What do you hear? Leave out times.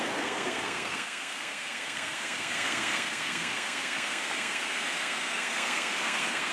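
Steady rush of a fast, white-water mountain river.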